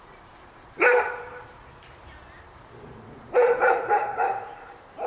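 A dog barking: one bark about a second in, then a quick run of barks after the middle and a few more near the end.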